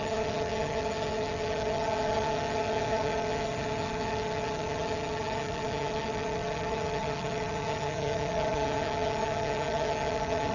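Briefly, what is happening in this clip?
Behringer HBP 530 metal-cutting band saw running with a steady hum made of several steady tones.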